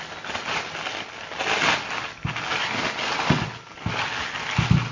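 Clear plastic bag rustling and crinkling in bursts as a desoldering vacuum pump is unwrapped by hand, with a few soft thumps as the tool is handled.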